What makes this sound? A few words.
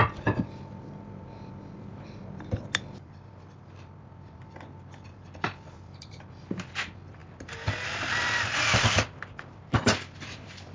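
power drill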